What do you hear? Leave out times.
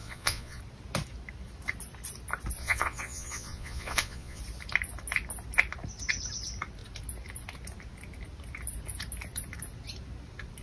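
A cat eating from a bowl: faint, irregular chewing and licking clicks.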